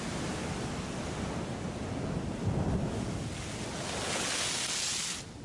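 Ocean surf breaking and washing over rocks, with wind buffeting the microphone. About four seconds in, a wave surges up with a louder hissing rush of spray that reaches the camera and wets its front. The rush then cuts off suddenly, and a brief rising-and-falling tone is heard right at the end.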